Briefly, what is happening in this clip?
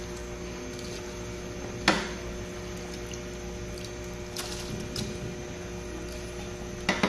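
Spiced chicken pulao water bubbling at a boil in a pot as rice is tipped in, over a steady hum.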